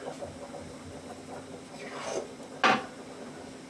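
A single sharp knock of a hard object, about three seconds in, over faint kitchen room sound with a low steady hum.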